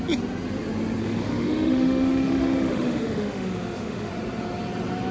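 Crane truck's engine running steadily, revving up about two seconds in and easing back down a second or so later, while the crane's hook and slings are worked over a pad-mounted transformer before the lift.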